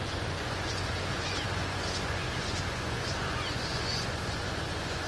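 Steady outdoor background noise with a low rumble, and faint, short, high bird chirps every second or so.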